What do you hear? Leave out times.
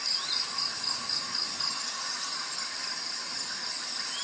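Chorus of insects such as crickets, with high trills repeating in pulsed runs.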